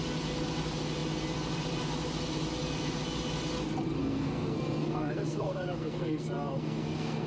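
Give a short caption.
Edmiston hydraulic sawmill running steadily, its power unit holding an even hum under the spinning circular head saw.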